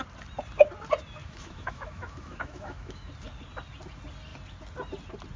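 A flock of chickens clucking in short, scattered calls while pecking at bread, with quick sharp taps; the loudest cluck comes about half a second in.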